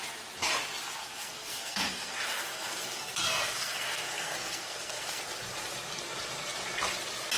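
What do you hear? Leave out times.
Metal spoon stirring minced meat and diced carrots in a frying pan, scraping and now and then clacking sharply against the pan, over a steady frying sizzle.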